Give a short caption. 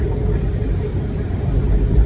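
Steady low rumble of a passenger train running along the tracks, heard from inside the carriage.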